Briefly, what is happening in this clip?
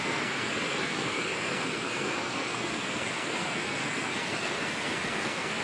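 Muddy floodwater pouring over a low concrete weir, a loud, steady rush of churning water with no let-up.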